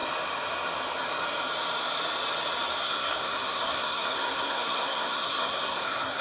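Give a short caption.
Oxygen-and-gas lampworking torch burning with a steady hiss while a glass rod is melted in its flame.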